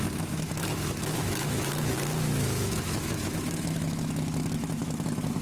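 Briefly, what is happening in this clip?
1966 Harley-Davidson Panshovel's V-twin engine running steadily.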